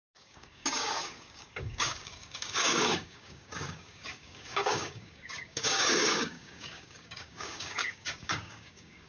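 Building-site work: irregular scrapes and knocks, several seconds apart, as bricks and mortar are handled.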